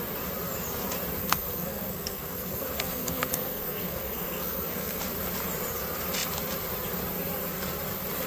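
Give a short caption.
A mass of honeybees buzzing in a steady hum over an open Layens hive, the colony stirred up by the inspection. A few light knocks sound against the hive.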